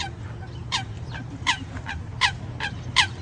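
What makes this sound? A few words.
bird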